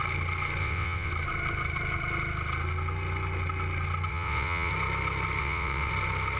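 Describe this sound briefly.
Two-seater go-kart's motor running hard.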